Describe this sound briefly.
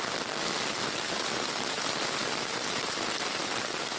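Heavy rain falling steadily, a dense hiss of drops on leaves and wet ground.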